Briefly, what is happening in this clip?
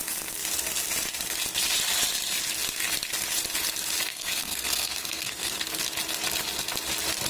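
Raw chicken pieces frying in hot oil in a stainless steel pan: a steady sizzle thick with fine crackles and pops of spitting oil.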